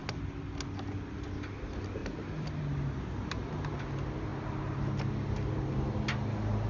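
A few sharp metal clicks from a wrench on a car battery's terminal, loudest right at the start, over a steady low engine hum that grows slowly louder.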